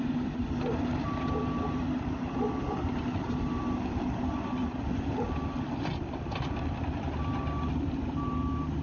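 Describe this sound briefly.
Caterpillar 305.5E2 CR mini excavator's diesel engine running steadily while it tracks and works its boom and bucket.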